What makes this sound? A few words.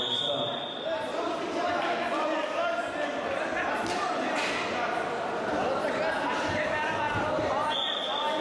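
whistle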